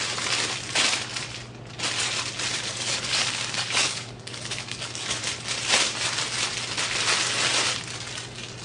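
Clear plastic packaging crinkling in the hands in several bursts, as a bundle of hair extensions is handled inside its plastic bag.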